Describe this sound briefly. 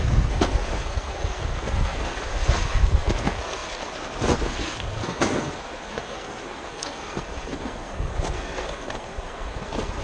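River current rushing and slapping against an inflatable raft, with sharp splashes throughout.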